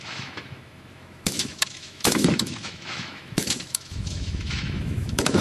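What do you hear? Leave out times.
Rifle fire from several 5.56 mm M4 and M27 rifles on a firing line.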